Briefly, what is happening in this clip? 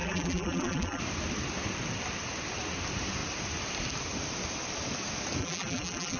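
Steady rain falling.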